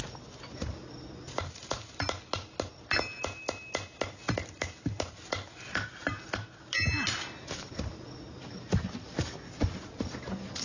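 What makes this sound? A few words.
knocks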